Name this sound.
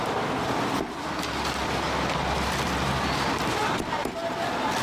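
chopping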